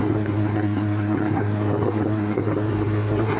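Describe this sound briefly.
Engine of a motorised outrigger fishing boat running steadily underway, a constant low drone, with wind and rushing water mixed in.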